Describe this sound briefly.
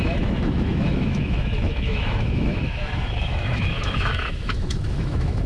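Strong wind buffeting the microphone aboard a small boat moving through choppy sea, with the rush of water and boat noise underneath.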